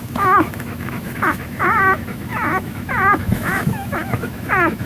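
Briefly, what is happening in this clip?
Newborn standard poodle puppies squeaking and whimpering.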